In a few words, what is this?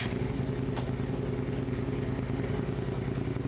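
motorcycle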